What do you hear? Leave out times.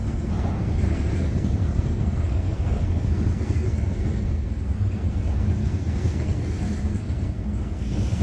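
Freight train of tank cars and covered hoppers rolling past close by: a steady, loud rumble of steel wheels on the rails, with repeated clicks.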